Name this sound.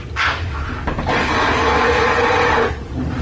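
water tap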